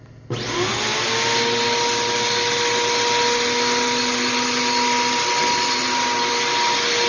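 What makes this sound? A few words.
vacuum cleaner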